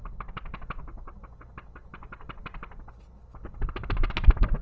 Sound effects > Objects / House appliances
Comedic wobbling. Anime.